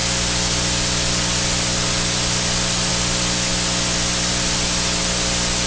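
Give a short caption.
Steady hiss with a low electrical hum: the noise floor of the recording's audio feed.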